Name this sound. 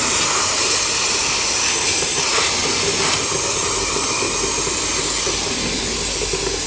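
aerosol spray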